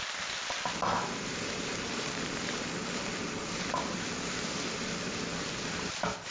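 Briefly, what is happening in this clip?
Choy sum, chopped garlic and dried shrimp sizzling as they are stir-fried in a nonstick pan.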